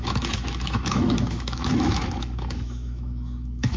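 Plastic packaging of raw chicken breasts crackling and clicking rapidly as it is pried open by hand, easing off after about two and a half seconds, with one sharp knock near the end.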